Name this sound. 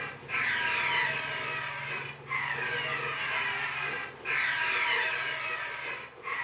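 printer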